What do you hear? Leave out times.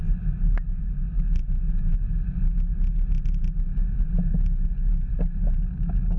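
Wind buffeting the microphone of a camera riding along on a bicycle: a loud, steady rumble, with occasional small clicks and rattles from the bike.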